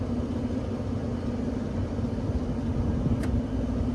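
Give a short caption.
Steady mechanical hum of rooftop air-conditioning equipment.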